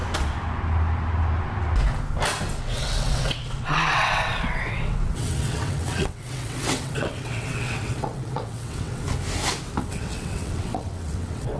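A front door closing with knocks and clicks, then a run of soft thumps and scuffs as sneakers are pulled off on carpet, over a low steady hum.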